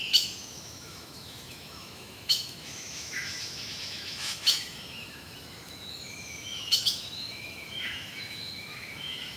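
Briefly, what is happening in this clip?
Birds chirping and calling: many short, sharp chirps and whistles.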